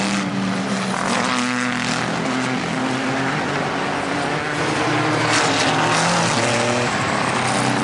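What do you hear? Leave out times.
GT race cars running at speed past the track, one after another, including a Corvette C7.R with its V8 and a Porsche 911 RSR with its flat-six. Engine pitch climbs and drops repeatedly through the gear changes.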